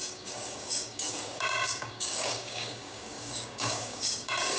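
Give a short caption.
Dry raw rice, urad dal and chana dal being stirred with a perforated steel spoon in a metal bowl.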